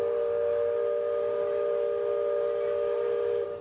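Steam whistle of the Liberty Belle sternwheel riverboat blowing one long, steady blast of several tones sounding together, cutting off shortly before the end.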